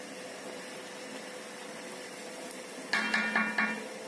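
Luchi sizzling steadily as it deep-fries in oil in an iron kadai. About three seconds in comes a quick run of ringing metal clanks, the wire skimmer knocking against the pan.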